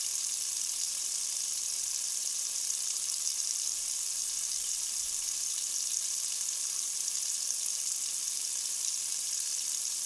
Sound effects > Objects / House appliances
For this upload I placed a Rode M5 microphone (connected to a Zoom H4n multitrack recorder) roughly 18 inches away from a faucet with water running out of it, into a metal kitchen sink. I then used Audacity to normalize the audio and prepare it for sharing with the world.